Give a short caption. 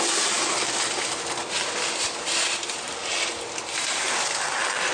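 Dry leaves crunching and rustling in several short bursts.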